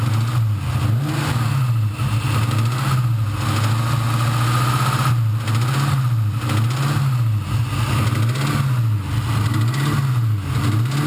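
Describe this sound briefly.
2003 Ford Mustang Mach 1's 4.6-litre DOHC V8 running, first steady.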